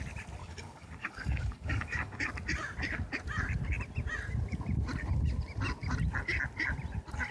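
A flock of mallard ducks quacking in many short, rapid calls, starting about one and a half seconds in, over a low rumble.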